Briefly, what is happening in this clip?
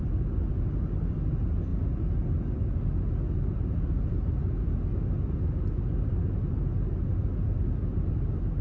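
Steady low rumble of tyre and engine noise inside a car's cabin as it cruises along an expressway.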